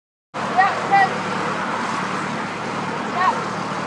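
After a brief silent gap, a steady engine hum with a rushing noise over it comes in about half a second in, and a few short chirps sound over it.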